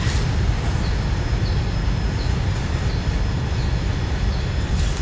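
Steady low rumbling noise, with faint short high chirps repeating about twice a second.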